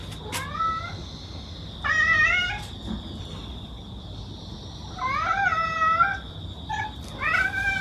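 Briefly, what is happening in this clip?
Domestic cats meowing for their breakfast: two long drawn-out meows.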